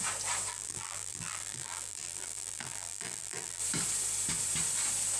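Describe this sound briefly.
Slotted plastic spatula stirring and scraping scrambled eggs around a non-stick frying pan, in irregular scrapes and taps over a soft, steady sizzle of the eggs cooking.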